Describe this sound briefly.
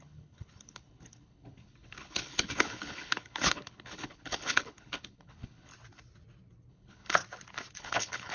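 Handmade paper blind bags, some wrapped in clear tape, crinkling and rustling as they are handled, in irregular bursts with short pauses.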